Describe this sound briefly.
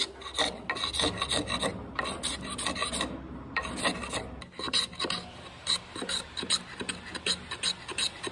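Japanese hand plane (kanna) shaving the rounded edge of a wooden beam in quick, repeated short strokes.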